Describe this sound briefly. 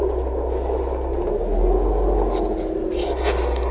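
Steady low drone inside a LiAZ 5292.67 city bus's passenger cabin. Light scraping and rustling sounds sit on top.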